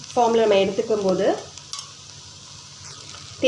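Chopped mixed vegetables frying in butter in a nonstick pan, a quiet steady sizzle, with a woman's voice speaking briefly about half a second in and again near the end.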